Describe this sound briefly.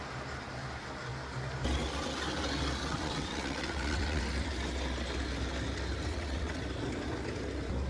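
JEP O-gauge tinplate electric model locomotive running on three-rail track.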